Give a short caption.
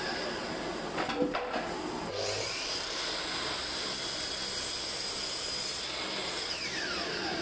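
Makita LS1219L 12-inch, 1800 W sliding compound miter saw making cuts in wood: the motor starts with a high whine and cuts through the board. After each cut it winds down, the whine falling in pitch. This happens in four runs.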